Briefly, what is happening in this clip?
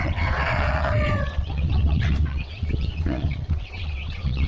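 A flock of young chickens pecking at feed, clucking and peeping steadily.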